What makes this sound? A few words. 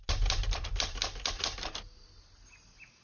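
typewriter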